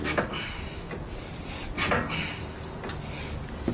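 A BMW E39 suspension strut being worked by hand in the steering knuckle: metal knocks and scraping, with the loudest knock about two seconds in and a small click near the end.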